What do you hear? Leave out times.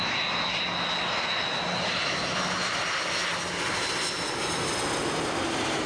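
Airbus A330-300 twin-engine jetliner on final approach, its engines a continuous rush that grows steadily louder as it comes near and passes.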